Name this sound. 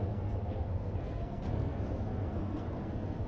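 street ambience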